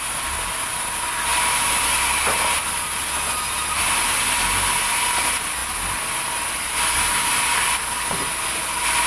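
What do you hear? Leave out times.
Large vertical band saw running steadily with a constant whine, its blade cutting planks of red durian wood.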